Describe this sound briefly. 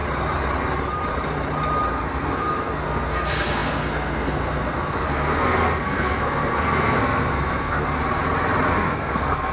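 DAF truck's diesel engine running at low revs while manoeuvring slowly, with a reversing beeper sounding on and off.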